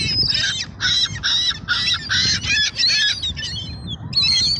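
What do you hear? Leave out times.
A flock of gulls calling constantly, many high cries overlapping.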